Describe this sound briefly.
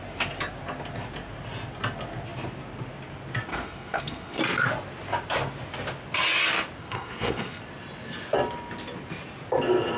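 Aluminium frame parts being handled on a wooden workbench: light knocks and clicks, with a few short scraping slides of metal on wood.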